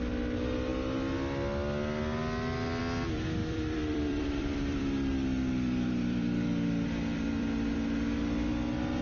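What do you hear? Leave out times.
Aprilia RSV4 RF's V4 engine at race pace under the rider.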